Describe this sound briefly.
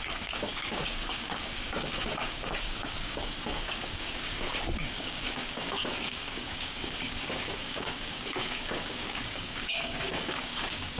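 Wooden chopsticks tossing a dressed shredded-vegetable salad, a steady wet rustle with frequent sharp clicks of the chopsticks against the stainless steel bowl and ceramic dish.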